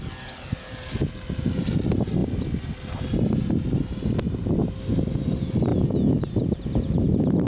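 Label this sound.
RC airplane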